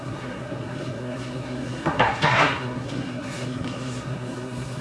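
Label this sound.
kitchen storage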